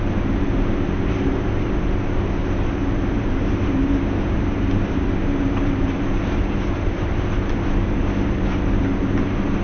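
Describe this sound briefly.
A steady mechanical hum: several low, even tones held over a hiss.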